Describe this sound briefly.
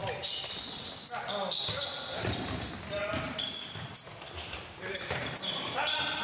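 Basketball game sounds in a gymnasium: a ball bouncing repeatedly on the hardwood floor, mixed with players' voices calling out across the court.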